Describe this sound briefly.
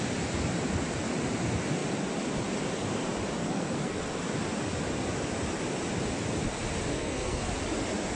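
Ocean surf breaking on the shore, a steady rush of noise, with wind buffeting the microphone.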